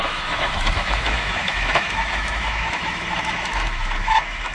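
Radio-controlled scale model tractor and trailer driving past: a steady mechanical whirr with scattered clicks and rattles as the wheels roll over a gritty concrete track.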